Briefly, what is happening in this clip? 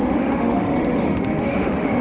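Mitsubishi F-2 fighter's single F110 turbofan engine on afterburner, a loud, steady jet engine noise as the jet climbs away, with a slow sweeping, phasing shift in its tone.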